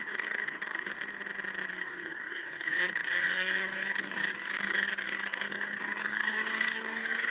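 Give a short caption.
Engine of a vehicle being driven along a winding road.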